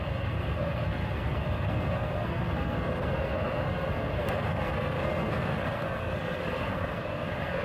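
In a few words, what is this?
freight train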